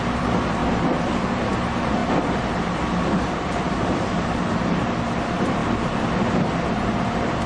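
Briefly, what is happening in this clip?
JR electric commuter train running along the line, heard from inside the carriage: a steady rumble of wheels on rails with a steady hum.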